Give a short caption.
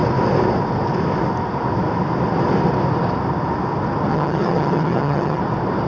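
Steady road and engine noise inside a moving car cruising at a constant speed, with a faint steady whine.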